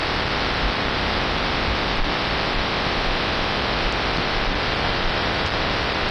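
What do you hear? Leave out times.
Low-level recording noise: a steady hiss with a faint hum, broken by irregular soft low bumps.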